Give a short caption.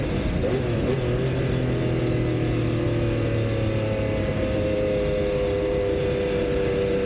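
Porsche 956 Group C race car's twin-turbocharged flat-six heard from inside the cockpit at racing speed, its pitch climbing and dropping over and over as it is driven through the gears, with a steady rush of wind and road noise underneath.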